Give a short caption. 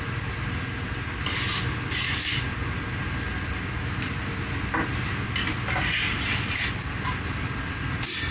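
A steel chocolate scraper knocking and scraping against an upturned polycarbonate bonbon mould as excess white chocolate is cleared from it while shelling: a few sharp knocks.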